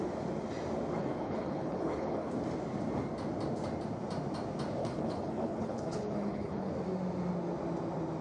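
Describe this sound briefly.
London Underground 1972 Tube Stock train running through a tunnel, heard from inside the car: a loud, steady rumble of wheels and motors.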